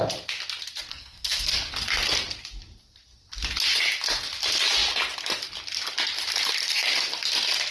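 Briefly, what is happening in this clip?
Clear plastic wrapping crinkling as soap bars are unwrapped and handled.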